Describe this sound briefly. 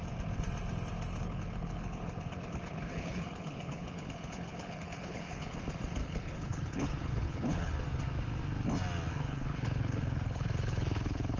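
2020 Yamaha YZ125's 125cc single-cylinder two-stroke engine revving up and down repeatedly as the bike is ridden.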